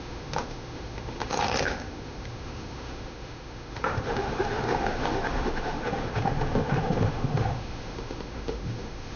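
Water poured briefly into a glass bowl of egg yolk and sugar, followed by a silicone-coated wire whisk beating the yolk mixture against the glass bowl for about four seconds.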